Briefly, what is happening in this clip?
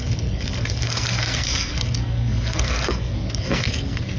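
Plastic crinkling in several short bouts over a steady low background hum.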